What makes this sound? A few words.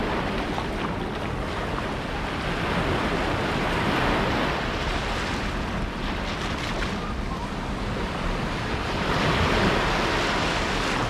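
ocean waves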